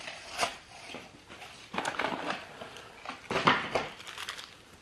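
Cardboard and styrofoam packing crunching and rustling as a box is torn open and dug through by hand, in a few short bursts.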